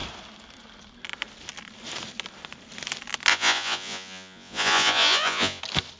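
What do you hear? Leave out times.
Fiskars Norden N10 axe chopping into a standing dead tree.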